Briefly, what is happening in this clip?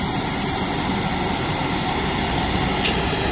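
Kobelco crawler excavator's diesel engine running steadily while it loads sand into a truck.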